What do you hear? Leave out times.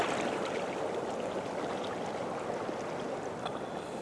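Shallow stream running over pebbles: a steady rush of water with small splashes, growing slightly quieter.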